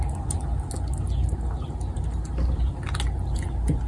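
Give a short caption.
A cat eating from a plate: irregular small crunches and clicks of chewing over a steady low rumble.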